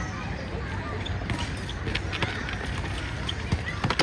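Skatepark ambience: children's voices in the background over a steady low rumble, with a few sharp knocks and clacks of scooters and skateboards on concrete, the loudest near the end.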